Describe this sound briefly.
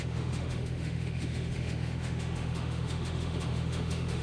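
Farm tractor engine running steadily as it pulls a small square hay baler through cut hay.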